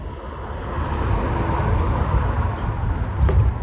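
A road vehicle passing: steady tyre and engine noise that swells over the first couple of seconds and then holds.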